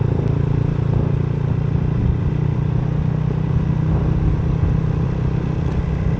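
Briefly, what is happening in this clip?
Motorcycle engine running steadily at an even cruising speed while riding along a road.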